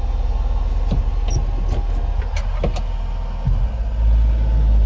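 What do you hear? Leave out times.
1996 Honda Acty truck's small three-cylinder engine running as the truck is driven, speeding up and easing off so the sound rises and falls, with a heavy low rumble and some road and wind noise.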